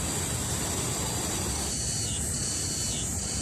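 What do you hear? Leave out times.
Steady outdoor background noise: a low rumble under a thin, high steady hiss.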